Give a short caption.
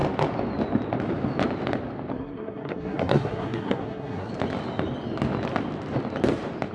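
New Year fireworks going off all over a city: a continuous barrage of overlapping bangs from rockets and firecrackers, near and far, with occasional high whistles among them.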